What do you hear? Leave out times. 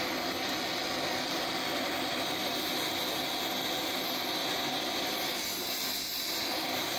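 Gas torch flame burning with a steady hissing rush while it heats the tractor's steel generator bracket so it can be bent back into belt alignment.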